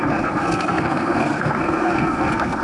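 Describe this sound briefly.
Steady rush of wind on the microphone of a riding cyclist's camera, mixed with the rolling crunch of mountain bike tyres on a sandy, gravelly forest track.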